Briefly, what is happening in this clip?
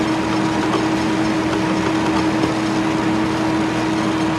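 Steady mechanical hum with one constant low tone over a soft hiss, like a fan or motor running.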